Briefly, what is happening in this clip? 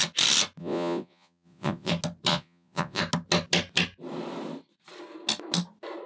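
Small magnetic balls clicking sharply together as they are snapped into place, in irregular runs of clicks.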